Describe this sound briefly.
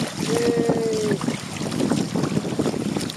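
Wind buffeting the microphone and water splashing against the hull of a Hobie Tandem Island sailing kayak under way.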